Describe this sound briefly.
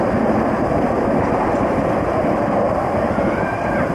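Steady rushing rumble of an express train approaching along the track, still some distance away.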